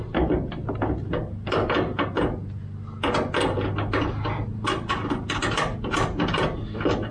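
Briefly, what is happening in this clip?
Ratchet wrench clicking in quick, uneven runs as a bolt is run in to mount the upper end of a hood strut.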